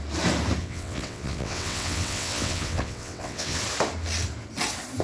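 Cardboard box being cut and opened by hand: rustling and scraping of cardboard as the flaps are pulled back, with a few short knocks.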